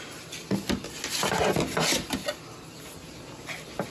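A cardboard sleeve is slid off a metal tin box and the tin is handled on a table. A knock about a second in is followed by a short run of rubbing, scraping and clicking, then a few light taps near the end.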